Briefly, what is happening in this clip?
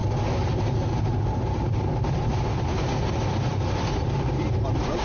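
Bombardier Global Express jet at takeoff power on its takeoff roll, heard inside the cockpit: the two Rolls-Royce BR710 turbofans and the runway rumble make a loud, steady noise with a deep low rumble.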